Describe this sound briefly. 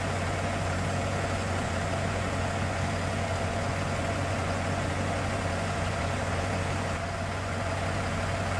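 Diesel fire apparatus idling steadily with a low hum.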